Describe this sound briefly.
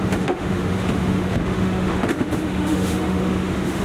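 Steady machine hum and street noise, with scattered soft knocks of dough being handled on a steel counter.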